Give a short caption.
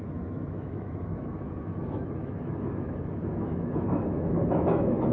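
A London Underground 2009 Stock train heard from inside the carriage as it pulls out of a station and gathers speed. The running rumble of wheels on rail and the motors grows steadily louder.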